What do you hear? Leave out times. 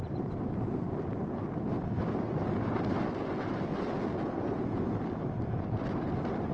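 Wind buffeting the camera's microphone: loud, steady noise, heaviest in the low end.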